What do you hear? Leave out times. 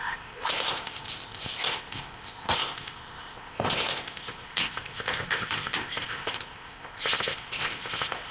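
King Arms M4A1 airsoft electric gun firing loud, short full-auto bursts, again and again with short gaps between them.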